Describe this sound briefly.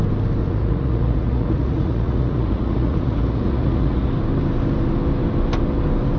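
2016 Renault Clio IV's 1.2 TCe turbocharged engine running steadily at highway cruise, mixed with tyre and road noise.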